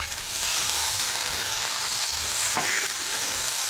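Steady sizzling hiss of food cooking on a hot stove, with a low hum underneath.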